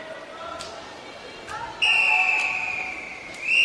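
A referee's whistle sounds one long steady blast from about halfway through, fading slowly, then swells briefly near the end. At a swimming final this long whistle is the signal for swimmers to step up onto the starting blocks.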